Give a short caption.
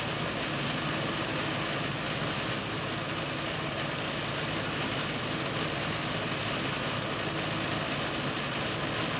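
A steady machine hum under a constant even hiss, unchanging throughout.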